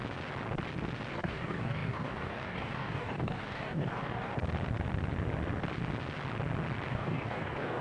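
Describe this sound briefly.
Naval bombardment: a continuous, dense rumble of shellfire and shell bursts, heavy in the low end, with no clearly separate blasts. It comes through an old film soundtrack with little treble.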